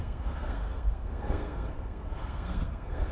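Slow breaths close to the microphone, a soft rushing swell every second and a half or so, over a steady low wind rumble.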